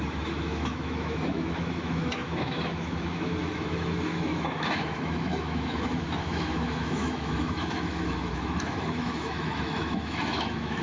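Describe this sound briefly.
Diesel engines of several hydraulic excavators, the nearest a Kobelco, running with a steady, even drone, with a few sharp knocks scattered through it.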